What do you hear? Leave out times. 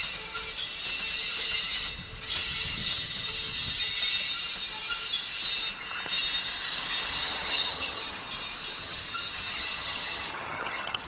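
Keikyu 600 series electric train rolling slowly, its steel wheels squealing.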